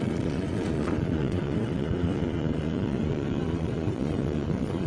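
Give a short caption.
Handheld butane blowtorch screwed onto a gas cartridge, its flame burning with a steady rushing hiss as it sears fish skin.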